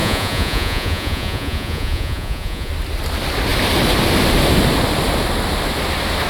Tamsui Fisherman's Wharf, New Taipei City - On the beach
On the beach, Sound of the waves
New Taipei City, Taiwan, 5 January 2017